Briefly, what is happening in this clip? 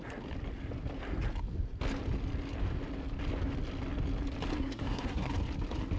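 Wind buffeting the camera microphone and tyres rolling fast over a dry, rocky dirt trail on a descending enduro mountain bike, with knocks and rattles of the bike over rough ground and a steady hum under it.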